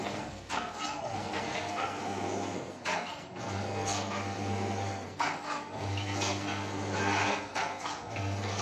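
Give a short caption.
Automatic pouch packing machine running through its cycle.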